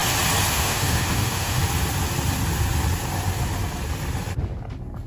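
Boiling custard milk poured into a hot kadai of ghee-roasted vermicelli, sizzling and hissing as it hits the pan. The sizzle slowly dies down as the pan fills, then cuts off suddenly about four and a half seconds in.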